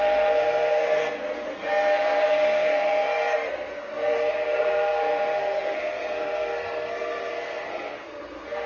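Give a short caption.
Lionel Lehigh Valley #2101 O-gauge model steam locomotive's sound system blowing its steam whistle, a chord of a few steady tones, in four blasts.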